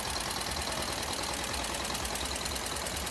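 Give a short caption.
Vintage tractor's diesel engine running at low revs close by, with a steady, rapid knocking beat.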